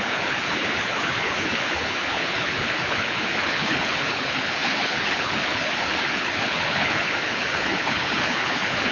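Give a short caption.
A river in flood after heavy rain, its fast, muddy water rushing and churning over rocks in a steady rush of water noise.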